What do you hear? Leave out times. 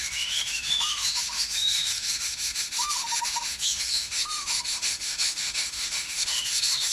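A whetstone scraping back and forth along the steel blade of an egrek, a curved oil-palm harvesting sickle, in steady strokes.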